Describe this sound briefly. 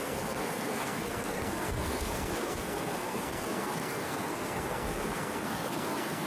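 River water rushing over rapids, a steady, even rush.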